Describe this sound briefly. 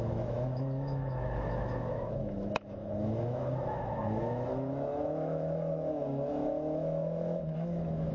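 Opel Corsa track car's engine heard from inside the cabin, driven hard around a circuit: the revs climb and fall again and again under acceleration, braking and gear changes.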